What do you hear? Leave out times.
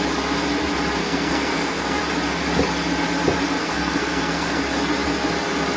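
Electric stand mixer running steadily on low speed, beating a fruit cake batter, with a few light knocks along the way.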